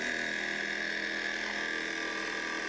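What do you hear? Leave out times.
Parkside cordless jigsaw sawing through the van's sheet-steel roof panel, its blade running steadily under load.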